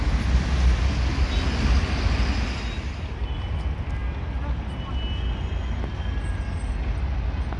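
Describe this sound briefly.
Road traffic.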